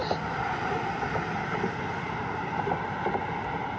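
Steady road traffic noise from cars passing on the highway lanes beside the bridge sidewalk.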